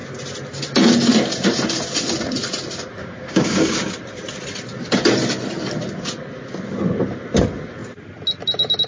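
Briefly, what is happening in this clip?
Aluminium foil crinkling and tearing as it is pulled from the roll and crimped over baking dishes, with knocks from handling the dishes.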